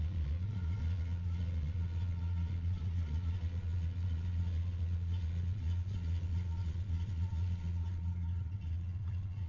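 A 1964 Chevrolet Chevelle's 350 V8 idling with a steady low exhaust rumble, through headers and a dual exhaust with Flowmaster-style mufflers.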